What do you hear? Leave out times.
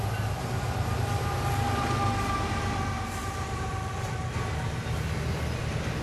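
Norfolk Southern EMD SD70ACE diesel-electric locomotive sounding its air horn in the grade-crossing pattern, long, long, short, long.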